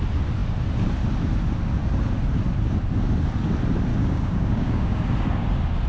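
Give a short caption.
Wind buffeting the microphone of a camera riding along on a moving road bike: a steady, loud rush of noise, heaviest in the low end.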